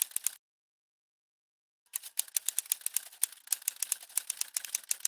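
Typewriter keys clacking in rapid strikes. They stop for about a second and a half soon after the start, then resume.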